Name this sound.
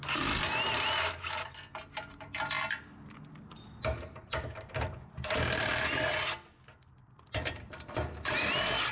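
power tool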